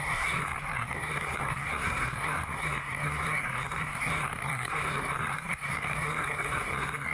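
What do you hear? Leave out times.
Raceboat's twin Yanmar BY260 six-cylinder diesels running steadily at high speed through surface drives, a constant low engine drone under a loud rush of wind and spray from the wake.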